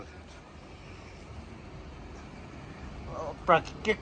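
Low, steady rumble of a vehicle engine running close by, with a brief spoken word near the end.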